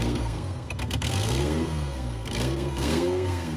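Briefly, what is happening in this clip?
Honda B20 four-cylinder engine running just after its first start, revved by hand at the throttle body so the revs rise and fall several times. The engine won't hold an idle on its own; the owner blames the idle control valve.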